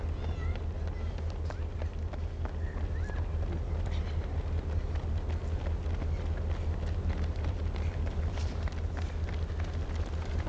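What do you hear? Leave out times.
Outdoor street ambience dominated by a steady low rumble of wind on the microphone, with a few faint distant voices.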